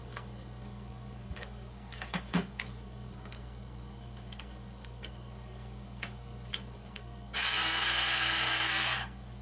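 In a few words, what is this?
power screwdriver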